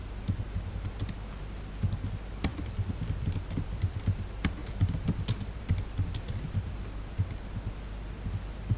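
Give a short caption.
Computer keyboard being typed on: faint, irregular keystroke clicks with short pauses, as a sentence is typed out.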